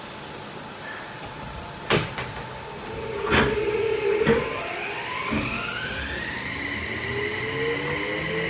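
Mitsubishi IGBT-VVVF inverter drive of a Toei 6300-series subway train starting off from a stop. After a few knocks in the first half, the inverter whine glides upward and settles into a steady high tone about six seconds in. It is then joined by motor tones that keep rising as the train gathers speed.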